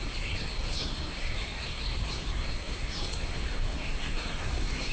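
Background room noise: a steady low hum with faint high chirps and a few light clicks.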